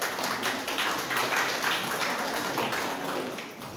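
Audience applauding: many hands clapping in a dense patter that fades away near the end.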